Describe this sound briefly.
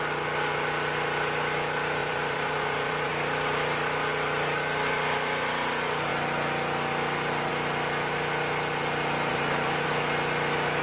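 The 15-horsepower engine of a hydraulic log splitter runs steadily and is noisy.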